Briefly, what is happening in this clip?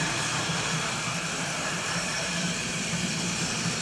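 HO-scale brass model of an RS-1 diesel switcher running along the track, its electric motor and gear drive giving a faint, steady hum; a bit noisy for a model locomotive.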